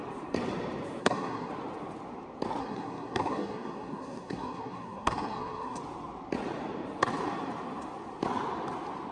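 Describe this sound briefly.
Tennis ball struck back and forth with rackets and bouncing on an indoor hard court in a steady rally, each hit echoing through the hall.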